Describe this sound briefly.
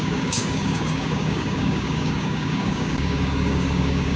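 Inside a LiAZ 5292.67 city bus with its YaMZ-53624 engine and ZF automatic gearbox.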